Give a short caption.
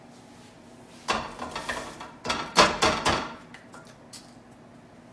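Chopped apples scraped off a cutting board into a nonstick frying pan with onions. A few light knocks come first.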